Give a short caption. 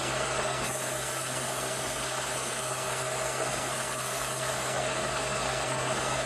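Small vertical belt sander running steadily while a steel bolt piece is ground against the belt to take off burrs and a sharp edge: a constant grinding hiss over the motor's hum.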